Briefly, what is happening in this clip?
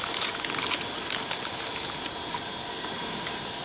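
Night insect chorus, crickets or katydids trilling steadily in several high pitches at once.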